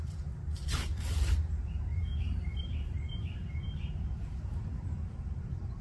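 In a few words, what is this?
bird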